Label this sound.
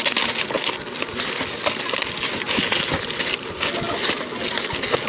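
packaging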